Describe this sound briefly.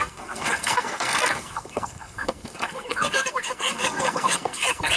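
Chickens clucking, with scattered knocks and scuffling throughout.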